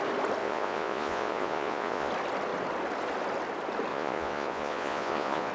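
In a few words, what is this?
water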